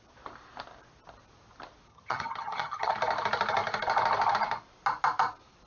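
Paintbrush being rinsed in a water cup: a fast clicking rattle as it is swished against the cup's sides for about two and a half seconds, then two quick taps. A few light clicks come before it.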